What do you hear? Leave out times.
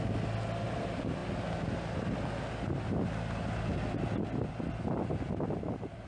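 1999 Bobcat 873 skid steer's four-cylinder diesel engine running steadily, with wind buffeting the microphone.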